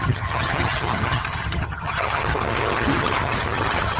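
Water churning and splashing from a small boat's side paddle wheel as it drives the boat along, over a steady low rumble of wind on the microphone. A brief low thump comes just under half a second in.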